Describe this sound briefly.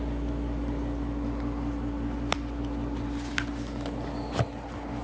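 Steady low hum with a constant tone, broken by four short clicks and knocks as a phone is handled and turned around.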